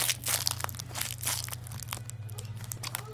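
A bag crinkling and rustling as it is handled, in quick irregular crackles, over a low steady hum.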